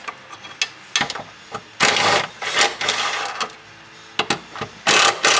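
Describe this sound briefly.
A cordless power tool runs in three bursts.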